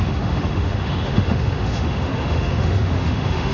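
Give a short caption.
Roadside traffic: a steady rumble of passing engines and tyres, with short vehicle horn toots.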